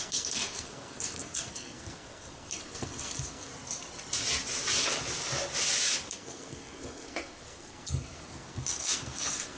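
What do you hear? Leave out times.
Fingers pressing and scraping a crumbly mixture of chopped nuts and date paste on a ceramic plate, giving bursts of crackly scrapes and small clicks off and on.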